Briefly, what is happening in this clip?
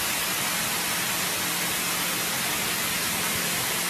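Automatic car wash machine running: a steady, loud hiss of spraying water with a low pump-motor hum underneath that shifts in pitch a few times.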